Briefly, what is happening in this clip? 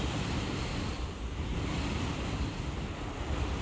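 R179 subway car running on the track, heard from inside the car: a steady rumble of wheels on rail.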